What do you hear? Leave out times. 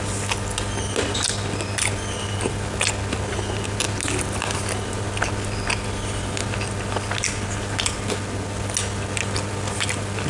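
Close-up chewing and mouth smacks of a person eating spicy chicken chowmein noodles by hand, with irregular wet clicks and bites. A steady low hum runs underneath.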